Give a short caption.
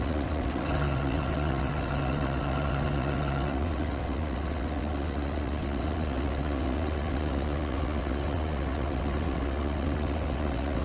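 Service truck engine running steadily, driving a VMAC Multifunction underhood power system for the truck's crane.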